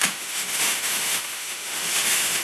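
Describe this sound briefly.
Clear plastic packaging bag crinkling and rustling as it is handled around a leather backpack.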